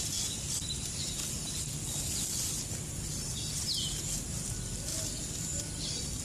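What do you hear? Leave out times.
Outdoor garden ambience: a steady high insect drone over a low rumble, with scattered rustles and clicks from a phone brushing through leaves.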